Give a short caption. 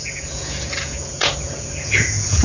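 Steady high-pitched insect drone.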